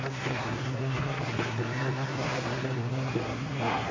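Fishing boat's engine running steadily at trolling speed, a low even hum, with water rushing past and wind buffeting the microphone.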